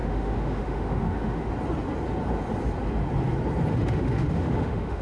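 Interior running noise of a Nagano Electric Railway 3500 series electric train (ex-Teito Rapid Transit 3000 series) crossing a steel truss bridge: a steady rumble of wheels on rail, growing louder with a few sharp clacks about four seconds in.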